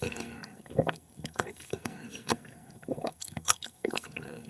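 Close-miked slurping of cold naengmyeon broth from a wooden spoon: repeated short, wet sips and mouth sounds.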